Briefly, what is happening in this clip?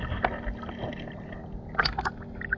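Water sloshing and swishing around an action camera moving through shallow seawater, with scattered sharp clicks.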